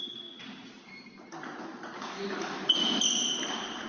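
Table tennis rally: the celluloid-type ball clicking off the table and the rubber bats, each hit a short, high ping that rings on briefly in the large hall, with the sharpest hit just before three seconds in.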